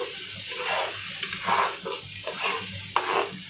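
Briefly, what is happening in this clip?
Wet spice paste sizzling in hot oil in a kadhai.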